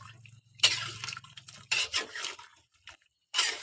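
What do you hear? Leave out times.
Metal spatula and spoon stirring wet, saucy chicken in a steel wok, with irregular scrapes and clinks of metal on metal.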